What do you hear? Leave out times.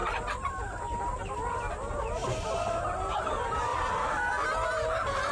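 Chickens clucking and calling continuously in a coop, several birds at once, with a few short knocks among the calls.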